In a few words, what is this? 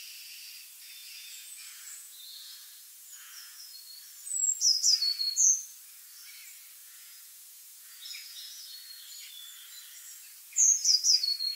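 bird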